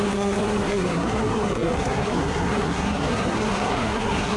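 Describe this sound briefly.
Turbocharged three-cylinder side-by-side (UTV) engine running hard at high, nearly steady revs during a drag run, its pitch creeping slowly upward.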